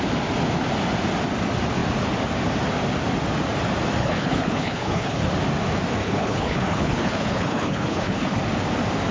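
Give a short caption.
Water rushing over a river weir: a loud, steady, unbroken rush of churning whitewater.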